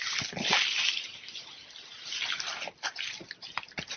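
Plastic bubble wrap faintly crinkling and rustling as it is handled and pulled off a package, with irregular small crackles, busiest in the first second.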